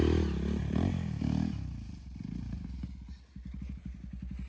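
Dirt bike engine running close by, loud for the first couple of seconds, then settling to a low idle with an even putter.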